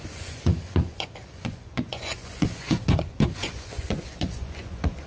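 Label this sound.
tapping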